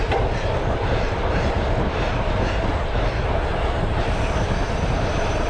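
Steady wind buffeting a GoPro's microphone as a bicycle is ridden along a road, mixed with the rumble of the tyres on tarmac.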